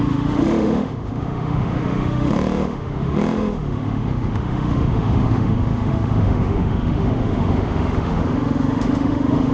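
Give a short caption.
2007 KTM 450 EXC single-cylinder four-stroke enduro engine running while riding a dirt trail, its revs rising and falling, with short bursts of clatter from the bike a few times.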